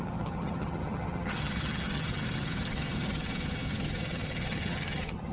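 Pneumatic impact wrench hammering on a large bolt, starting about one and a half seconds in, running about four seconds and stopping, over a steady low engine rumble.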